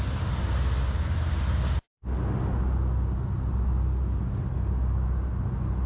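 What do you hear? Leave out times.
A tour boat's engine running with a steady low hum, over the rush of water along the hull and wind on the microphone.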